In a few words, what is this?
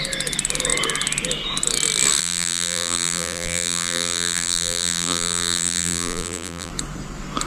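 frog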